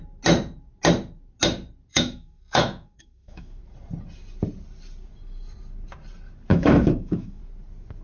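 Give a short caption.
Metal tools working on a cast-iron gearbox housing: light handling clatter and a few knocks.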